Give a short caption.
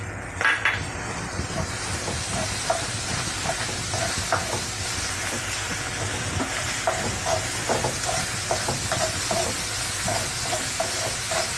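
Onions, chillies, ginger and garlic sizzling in coconut oil in a metal kadai, while a spatula stirs and scrapes the pan in quick, regular strokes.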